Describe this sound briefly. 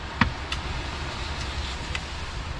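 A spoon clicking and scraping against plastic containers and a bowl during eating.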